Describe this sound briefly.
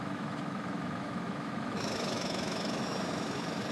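Road works machinery running.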